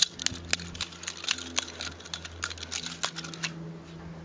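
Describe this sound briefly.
Two khukuri knives being twirled and spun by hand, giving rapid, irregular metallic clicks and clinks, with a low steady drone underneath.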